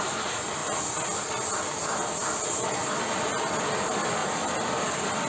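Oxy-fuel gas torch flame hissing steadily as it heats an old aluminium part, burning off the soot coating to anneal the metal.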